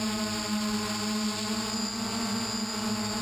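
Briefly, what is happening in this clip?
A hexacopter's electric motors and propellers whining steadily, heard from a camera on the craft.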